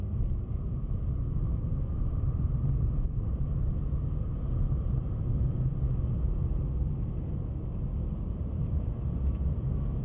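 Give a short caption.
Cabin noise of a BMW 528i (E39) driven hard on a race track: its 2.8-litre M52B28 straight-six engine together with tyre and road noise, heard from inside the car as a loud, steady low noise.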